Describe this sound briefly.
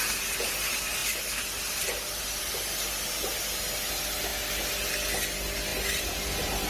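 Glass medicine bottle capping machine and its cap feeders running.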